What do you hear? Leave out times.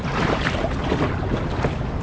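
A kayak on the sea.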